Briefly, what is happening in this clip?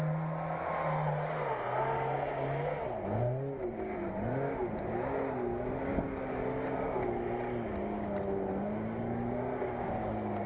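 Lada Niva's engine revving hard under load on a dirt climb, its pitch rising and falling again and again as the throttle is worked.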